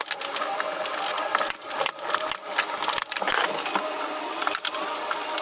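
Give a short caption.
A hand staple gun fired again and again into a wooden frame, sharp snaps at irregular intervals.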